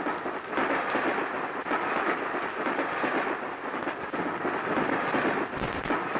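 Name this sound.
train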